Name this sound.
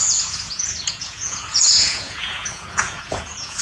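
bird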